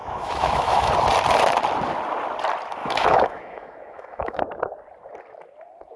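Rider sliding fast down a water slide, a rushing whoosh of water and air that builds for a couple of seconds. A splash into the pool comes about halfway through, followed by scattered drips and gurgling water.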